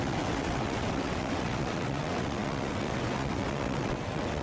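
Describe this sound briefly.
Iguazu Falls' water pouring down: a steady, dense rushing roar that never breaks.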